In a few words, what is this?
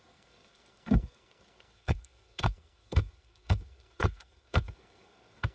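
log ramming soil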